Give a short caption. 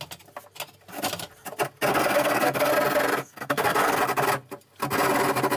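Hand drywall saw cutting a round recessed-light hole in ceiling drywall.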